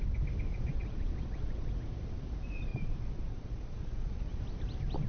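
Wind rumbling and buffeting on the microphone, over a steady thin high-pitched insect drone. A few sharp knocks near the end.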